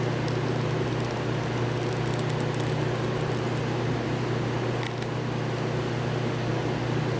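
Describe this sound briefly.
Steady mechanical hum with a rushing air noise, and a few faint ticks scattered through.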